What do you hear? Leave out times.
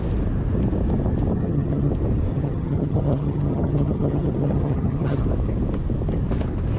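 Airflow buffeting the camera microphone of a tandem paraglider in flight: a loud, steady wind rumble.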